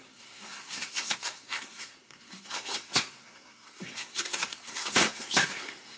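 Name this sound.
plastic bag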